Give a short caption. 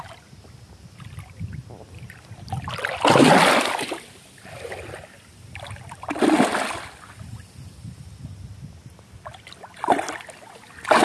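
Hooked rohu thrashing at the surface of shallow water.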